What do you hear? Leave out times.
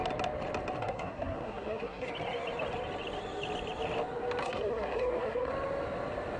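Onboard an electric racing go-kart: the motor's whine rises and falls in pitch with speed through the corners, over a bed of tyre and chassis noise.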